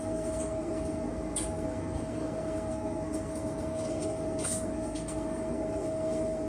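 Steady machinery drone with a constant hum aboard a towboat, and two light clicks, about a second in and about four seconds in.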